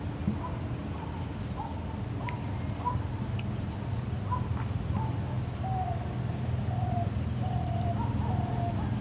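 Felt-tip marker dotting on a whiteboard: about eight short, high squeaks at irregular intervals as small filled dots are marked one after another. A faint steady high-pitched whine runs underneath.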